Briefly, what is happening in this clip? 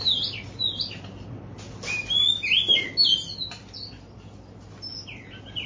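Oriental magpie-robin singing.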